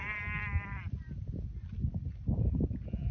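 Bleating from a grazing herd of cashmere goats and sheep: one long, wavering bleat just after the start and a fainter one near the end, over steady low background noise.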